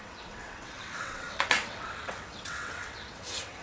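A crow cawing twice, a harsh call about a second in and another near the three-second mark. Between the calls comes a sharp click, the loudest sound here, with fingers mixing rice on a steel plate.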